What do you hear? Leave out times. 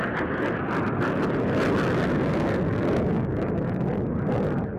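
Military fighter jet engine in a fast, low flyby.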